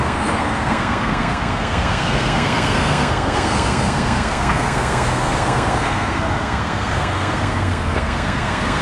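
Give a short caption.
Road traffic passing close by on a town street.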